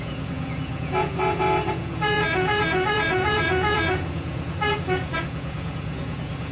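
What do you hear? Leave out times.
Truck engine running steadily under a multi-note horn. The horn gives a few short toots.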